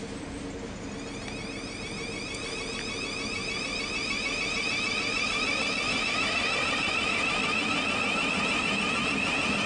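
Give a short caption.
A Thameslink Class 700 (Siemens Desiro City) electric multiple unit pulling past at low speed.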